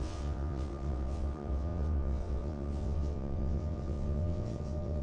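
Low, steady droning suspense score, a deep rumble under sustained held tones, with no beat.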